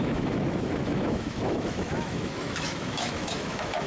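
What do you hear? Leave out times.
Busy roadside street sound: background chatter and traffic with a few short horn toots.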